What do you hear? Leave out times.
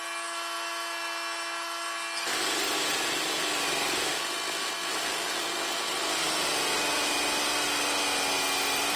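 Ryobi One+ brushless hammer drill running continuously, drilling into a masonry block with a steady gritty whine.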